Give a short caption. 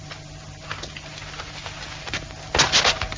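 Scuffle as soldiers grab a man: scattered clicks and knocks.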